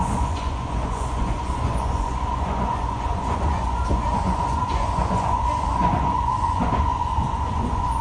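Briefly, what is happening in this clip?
Interior of a Kawasaki & CSR Sifang C151A metro train carriage running along the line.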